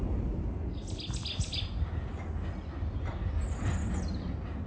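Steady low rumble of a funicular car running along its track, with birds chirping over it in short clusters about a second in and again near four seconds.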